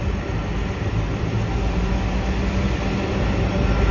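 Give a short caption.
Two diesel locomotives running light, C class C510 and 442 class 44206, approaching.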